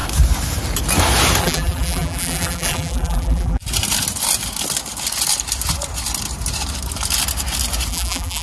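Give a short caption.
Small handling noises, scattered clicks, clinks and rustles, over a steady low rumble, with a few sharper ticks.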